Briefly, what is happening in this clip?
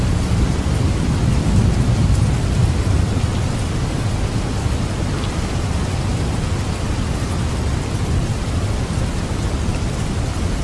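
Steady rain.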